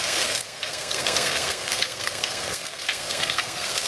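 Forest fire burning through standing trees: a steady rush of flame with many quick crackles and pops of burning wood.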